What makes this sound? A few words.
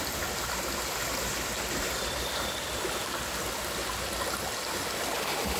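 stream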